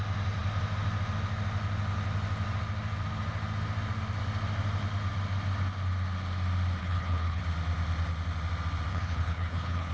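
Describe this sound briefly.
Farm tractor's diesel engine running steadily under load while pulling a field implement.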